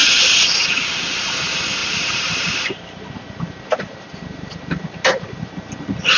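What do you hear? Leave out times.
Box-mod vape with a 0.4-ohm single-coil atomiser being fired and drawn on.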